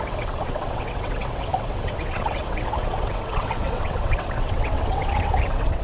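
Water trickling and splashing from a small rock waterfall into a garden pond, with many small splashing ticks over a steady low rumble.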